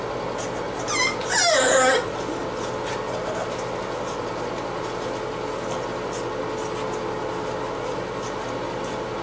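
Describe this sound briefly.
An American Bully puppy whimpers while being rubbed dry in a towel.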